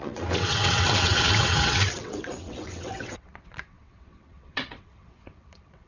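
Water running from a tap into a sink for about three seconds, loudest in the first two, then cutting off suddenly; a few light knocks follow.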